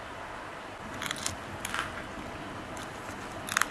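A few short, faint crackles and rustles as a filled tortilla wrap is handled and pulled apart by hand, over near-silent room tone.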